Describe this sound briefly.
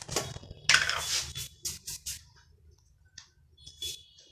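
Short rubbing and scraping handling noises.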